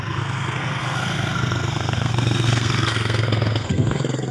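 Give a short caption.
A motor vehicle passing on the road.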